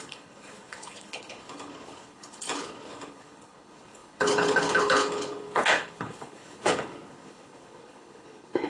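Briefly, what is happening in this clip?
A wooden spoon stirring thick chili in an enameled cast-iron Dutch oven, knocking against the pot now and then. Later come a few louder clanks with a short ring, as the heavy lid is handled and set on the pot.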